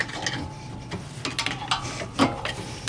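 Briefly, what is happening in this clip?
Small pry bar working against a rear brake caliper, with repeated irregular metallic clicks and scrapes as metal catches and slips on metal.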